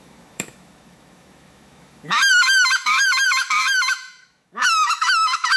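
Acrylic short-reed goose call, set up as a double reed, blown in two quick runs of rapid honking notes, each note breaking sharply upward in pitch, with a short pause between the runs. A single sharp click comes just before.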